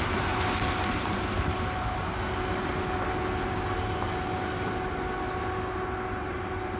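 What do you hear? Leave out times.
Low, steady rumble of a Union Pacific intermodal freight train, slowly fading as the train moves away.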